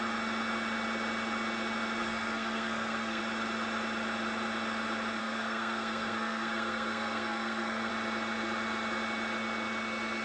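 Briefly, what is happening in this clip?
Electric food processor motor running at a steady hum as oil is drizzled in to emulsify an egg-yolk salad dressing.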